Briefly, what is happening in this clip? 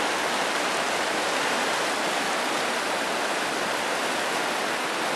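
Whitewater rapids of a slalom course rushing steadily.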